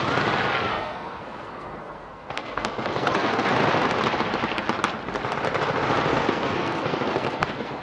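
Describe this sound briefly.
Fireworks display.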